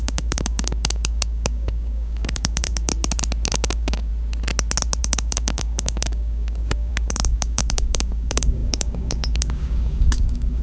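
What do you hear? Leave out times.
Brush bristles swept and rubbed over a tablet's microphone.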